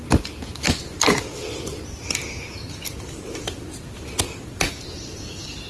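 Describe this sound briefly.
Knife whittling wood for a spoon.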